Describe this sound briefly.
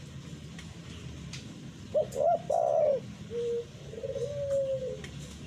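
Spotted dove cooing.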